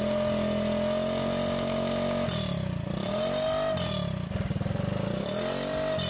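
Honda BeAT scooter's single-cylinder engine revving through a gutted MP7 'bobokan' aftermarket exhaust. It gives a long held rev, a short blip, then another rev before dropping back toward idle near the end.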